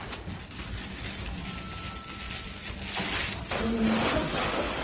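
Thin clear plastic sleeves rustling and crinkling as they are pulled off artificial Christmas tree branches and handled in a pile, growing louder and busier about three seconds in.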